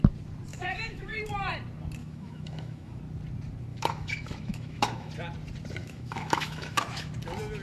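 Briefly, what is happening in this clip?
Pickleball paddles striking a plastic pickleball during a rally.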